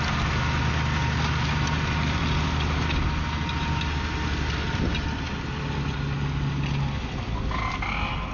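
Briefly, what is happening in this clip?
Case 150 tractor's diesel engine working steadily under load, pulling a Lemken five-furrow plough through the soil.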